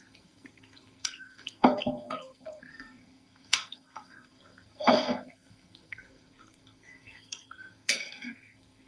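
A metal spoon knocking and scraping against a frying kadai and a ceramic plate as fried potato bajjis are lifted out of the oil: a handful of separate clinks, the loudest about one and a half and four and a half seconds in, over a faint low hum.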